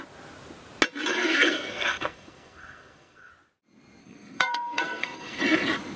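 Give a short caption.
Metal ladle stirring grated carrot in a large metal cooking pot as the carrot cooks. It makes irregular scraping strokes through the carrot and sharp clinks against the pot that ring briefly.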